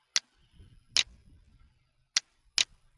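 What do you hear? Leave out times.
Computer mouse clicking.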